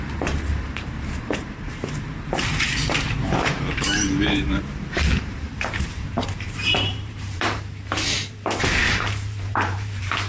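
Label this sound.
footsteps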